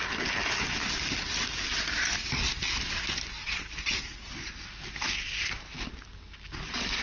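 Tissue paper and a fabric dust bag rustling and crinkling as they are handled and pulled from a box, in irregular bursts, with a soft knock about two and a half seconds in.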